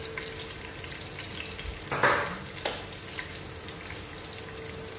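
Whole spices (cloves, bay leaf, cinnamon stick, mustard and cumin seeds, star anise, cardamom) sizzling in hot oil with sliced onion, with small pops throughout and a brief louder hiss about two seconds in.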